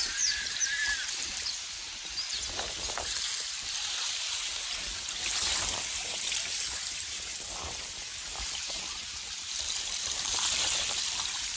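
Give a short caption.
Small waves lapping gently at the edge of a calm, sandy shore.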